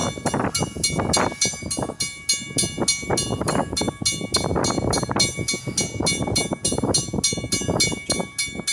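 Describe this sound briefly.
Loud, uneven gusts of wind buffeting the microphone over the sound of a diesel locomotive running light as it approaches from a distance.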